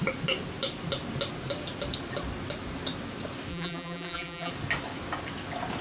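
Ale glugging out of a 500 ml glass bottle into a tilted glass, a steady run of about three glugs a second that grows fainter after about three seconds.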